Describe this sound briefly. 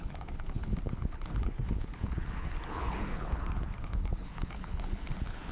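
Wind buffeting the microphone of a camera mounted on a moving bicycle's handlebars, with heavy rumble from the road and a few sharp clicks and rattles from the bike.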